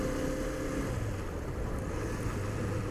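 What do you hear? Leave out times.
1981 Honda CB650's air-cooled inline-four engine pulling away and accelerating through the gears on its stock four-muffler exhaust.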